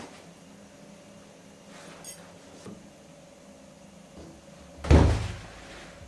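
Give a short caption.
A few faint knocks and rustles.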